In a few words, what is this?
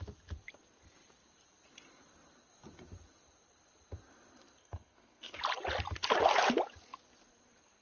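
water splash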